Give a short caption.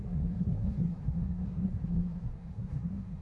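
Wind buffeting the microphone, a heavy, uneven low rumble, with a steady low hum underneath.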